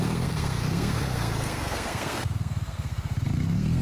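ATV engine running at low revs, its pitch wavering up and down a little, with a hiss over it that cuts off suddenly about halfway through.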